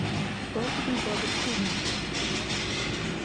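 Steady, rumbling background noise of a large store, with faint voices of other shoppers talking about half a second in.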